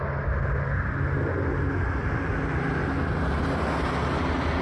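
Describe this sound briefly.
Beech 1900C twin turboprop climbing out after takeoff: a steady propeller and turbine drone with a low hum, growing slightly louder and brighter as the aircraft nears.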